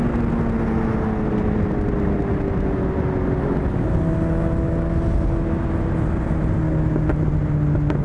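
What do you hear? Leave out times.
BMW S1000XR's inline-four engine with wind noise while riding. The engine note sinks slowly as the bike eases off.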